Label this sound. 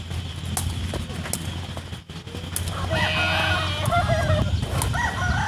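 rooster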